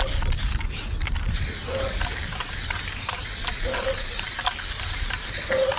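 Aerosol spray-paint can hissing in short strokes, with scattered clicks and rattles of the can. A short chirp repeats about every two seconds.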